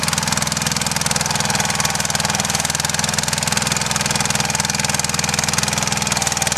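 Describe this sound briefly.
Yağmur YET-510 walk-behind rotary tiller's engine running steadily as the machine tills garden soil.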